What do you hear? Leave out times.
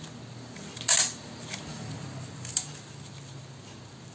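Leaf shutter of a Ricohflex twin-lens reflex camera (Citizen MXV) being fired.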